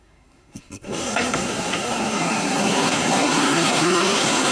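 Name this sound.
wood chipper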